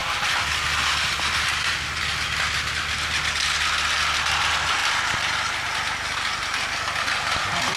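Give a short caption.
Several battery-powered Plarail toy trains running on plastic track: a steady whirring clatter of small motors and gearboxes, with a few sharp clicks.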